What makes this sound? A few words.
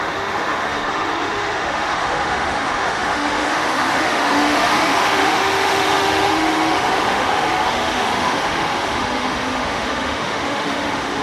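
train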